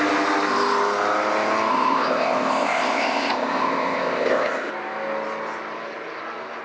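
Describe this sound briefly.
Racing cars accelerating out of a corner one after another, among them a BMW M2, engines revving up and dropping in pitch at each upshift.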